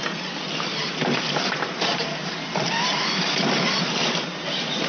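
Radio-controlled scale crawler truck's small electric motor whining as it crawls over loose rocks, with several irregular knocks and clatters of its wheels and chassis on the stones.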